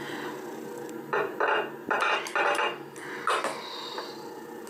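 Light clicks and knocks of a skincare serum bottle and its cardboard box being handled, about six in quick succession from about a second and a half to three and a half seconds in.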